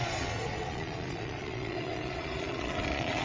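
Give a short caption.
Chainsaw running, its engine revving up and down again and again as it cuts into tree branches.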